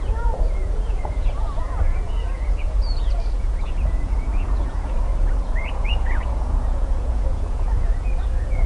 Klil, Israel - village spring sunset
the pretty village is all green in the spring blossom. sunset from uphill. far away people, all sort of birds, and surprised hikers pass by.
מחוז הצפון, ישראל, 21 April 2022